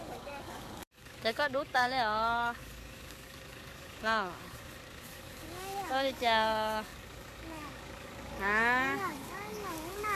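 High-pitched voices speaking in short phrases over a steady low rumble, with the sound cutting out completely for a moment about a second in.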